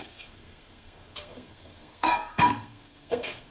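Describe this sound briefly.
Metal spoon stirring a thick mixture of cooked colocasia leaves, peanuts and dal in a metal pot, scraping and clinking against the pot in irregular strokes.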